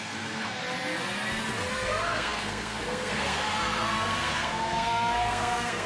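Several compact pickup race trucks' engines running hard as the pack passes on the oval track, their pitches rising and falling against one another. The deeper engine rumble grows louder about one and a half seconds in.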